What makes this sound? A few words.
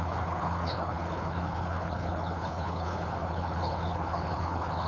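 tractor engine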